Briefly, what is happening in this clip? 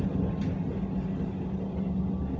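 Tram running along the street, heard from inside the car: a steady low hum and rumble that grows louder over the stretch, with a faint thin whine rising slowly in pitch.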